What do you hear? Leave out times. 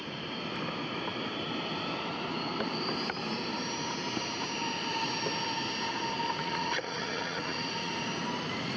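Boeing 737-800's two CFM56 turbofan engines spooling up to takeoff thrust.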